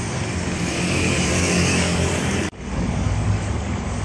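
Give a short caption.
Motor scooter engine running as it rides past, over steady street traffic.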